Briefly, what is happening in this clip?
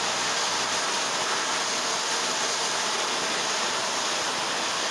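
Steady rushing of wind and sea, heard from the open deck of a cruise ship under way.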